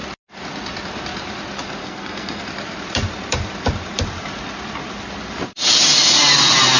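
Four or five sharp knocks in quick succession, like light hammer taps on a part, then a loud steady hiss that starts abruptly about five and a half seconds in.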